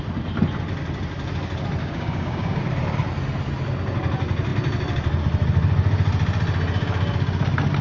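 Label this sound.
traffic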